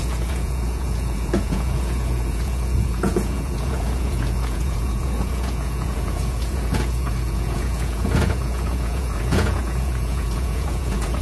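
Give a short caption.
A plastic ladle stirring through a stainless steel pot of liquid chicken stew, with irregular light knocks and scrapes of the ladle against the pot.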